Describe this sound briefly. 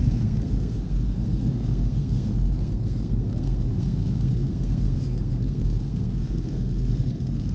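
Car driving on a wet road, heard from inside the cabin: a steady low rumble of engine and tyres.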